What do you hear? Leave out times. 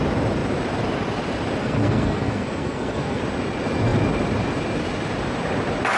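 Steady factory machinery noise at a sheet-metal coil line.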